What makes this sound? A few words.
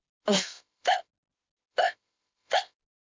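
hiccup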